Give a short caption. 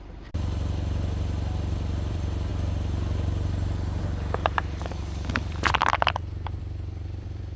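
Car tyre slowly rolling over and crushing plastic soda bottles filled with water beads: crackling with many sharp cracks and snaps as the plastic gives way and the beads burst.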